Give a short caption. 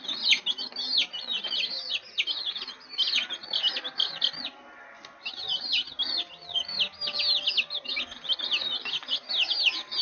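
A brood of domestic chicken chicks peeping without a break: many high, quick, falling chirps overlapping.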